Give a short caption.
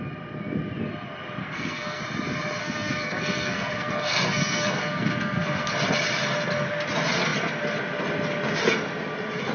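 A train passing on the line: a steady rumble of wheels on rails.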